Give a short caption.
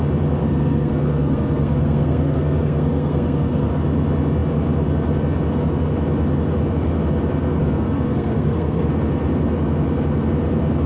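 Steady cabin noise inside an airliner in flight: the constant drone of engines and rushing air, with a strong low hum.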